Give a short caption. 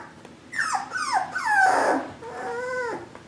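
Five-week-old mini Swiss Mountain Doodle puppies whining and yipping.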